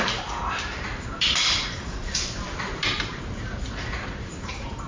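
Metal hand tools and suspension parts clinking and clanking in a few short, sharp knocks while work goes on at a car's front steering knuckle, over a steady low hum.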